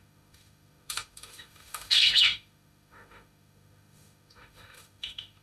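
Budgerigar making a few short, high chirps, with a louder squawk about two seconds in.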